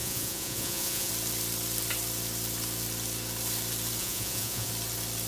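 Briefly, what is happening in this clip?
Freshly rinsed broccoli florets sizzling steadily in a hot frying pan with sautéed onions and garlic, with a steady low hum underneath.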